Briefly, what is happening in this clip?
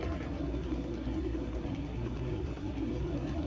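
Steady drone inside a Metrolink commuter train coach: a constant low hum with a deep rumble under it, holding an even level.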